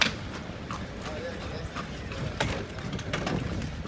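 A carriage horse's hooves clip-clopping slowly and unevenly on the road, over a steady low rumble of the moving carriage.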